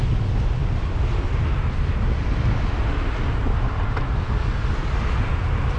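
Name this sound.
wind noise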